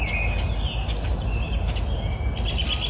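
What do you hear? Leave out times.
Wild songbirds singing.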